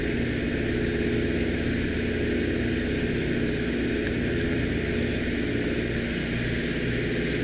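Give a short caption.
Steady drone of a Nord Noratlas transport's twin Bristol Hercules radial engines, heard from inside the cabin.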